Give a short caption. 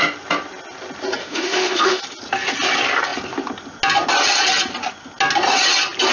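Whole spices (cumin seeds, cloves, black cardamom, cinnamon) sizzling as they go into the frying onion and ginger-garlic paste, while a slotted metal spoon stirs and scrapes the pot. The sizzle swells in several loud surges.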